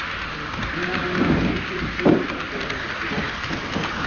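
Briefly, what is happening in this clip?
HO scale model train rolling along KATO Unitrack with the camera aboard: a steady rushing hiss of wheels on the rails, with irregular low knocks over the track joints. People's voices murmur in the background.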